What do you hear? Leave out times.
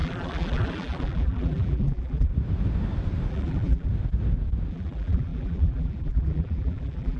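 Wind buffeting the microphone in gusts over the surf of a rough sea breaking on the shore.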